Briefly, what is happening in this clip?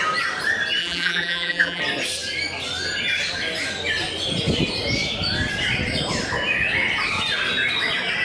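White-rumped shama (murai batu) singing a fast, varied, unbroken stream of whistles, chirps and trills. It is in contest form.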